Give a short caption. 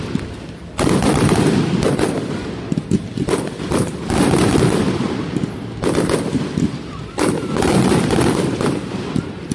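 Aerial fireworks going off in a continuous barrage.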